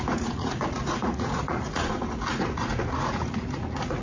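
Foam clamshell takeout container's lid being torn off at the hinge by hand: an irregular run of crackles and creaks of the foam, with a sharper snap a little before two seconds in.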